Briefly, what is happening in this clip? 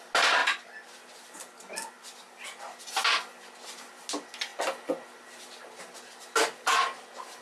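Stainless steel kitchenware being handled, lifted and set down: a series of separate metallic clinks and knocks as a Turkish double teapot and electric kettle are cleared off a stone countertop.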